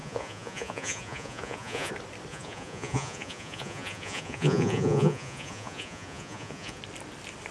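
Two cats lapping milk from a small shared bowl: quick, irregular wet licking clicks. About four and a half seconds in, one of the cats gives a single short, low vocalisation lasting under a second, the loudest sound.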